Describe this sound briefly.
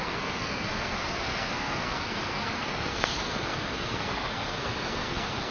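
Steady rushing noise of a flooded river torrent in heavy rain after a cloudburst.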